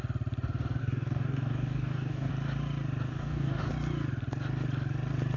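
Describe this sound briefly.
Motorcycle engine running steadily while riding over a rough, dug-up road.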